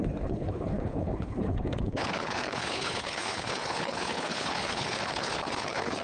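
Motorcycle engine running under way, a low pulsing rumble, for about two seconds. Then an abrupt switch to a steady rush of wind noise on the microphone while riding, which cuts off suddenly near the end.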